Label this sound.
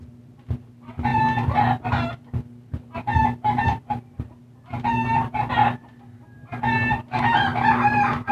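chicken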